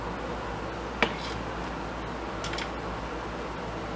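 Steady background hiss with a low hum, broken by one sharp click about a second in and two faint clicks near three seconds.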